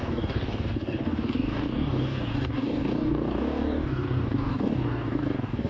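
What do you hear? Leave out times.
Husqvarna enduro motorcycle engine running under load on a rough trail, its revs rising and falling with the throttle.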